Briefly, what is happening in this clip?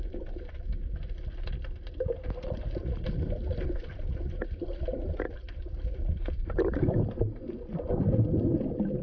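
Muffled, low water noise heard underwater around a free diver.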